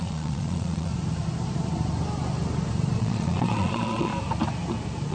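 Steady low rumble, with a short high-pitched squeal from a baby macaque about three and a half seconds in and a couple of sharp clicks near the end.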